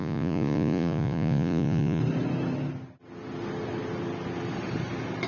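Steady mechanical hum, like a motor running, broken off sharply for a moment about two and a half seconds in, with a light metallic click near the end.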